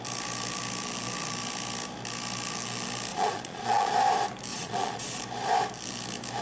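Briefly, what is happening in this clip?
Cordless drill turning slowly with a drill-out extractor bit cutting into a broken steel exhaust manifold stud in a KA24DE cylinder head.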